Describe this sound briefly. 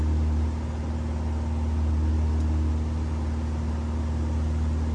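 RV-10's six-cylinder Lycoming engine and propeller making a steady drone inside the cabin on approach.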